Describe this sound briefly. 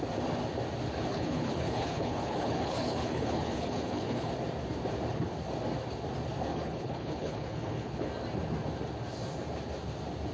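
Running noise of a moving LHB passenger coach: a steady rumble with occasional clicks from the wheels on the track.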